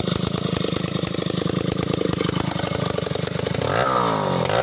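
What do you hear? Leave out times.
Two-stroke chainsaw running steadily.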